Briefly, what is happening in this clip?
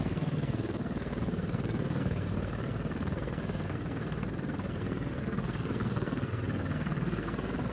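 Steady droning flight noise of an aircraft.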